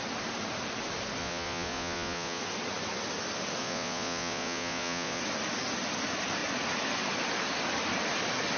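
Small waterfall cascading over rocks: a steady rush of water that grows slightly louder.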